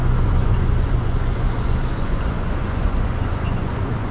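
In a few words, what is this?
car engine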